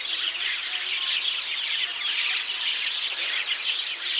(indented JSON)
{
  "title": "CENA LIBERA/grande discussion avant l'hiver - Grande discussion avant l'hiver",
  "date": "2012-01-15 12:25:00",
  "latitude": "52.48",
  "longitude": "13.34",
  "altitude": "44",
  "timezone": "Europe/Berlin"
}